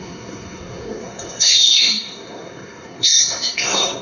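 African grey parrot giving two loud, high-pitched calls about a second and a half apart, the first ending in a falling sweep.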